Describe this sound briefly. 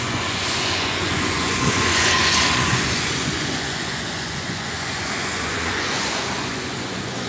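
Motor vehicles passing by one after another over a low engine hum, each swelling and fading.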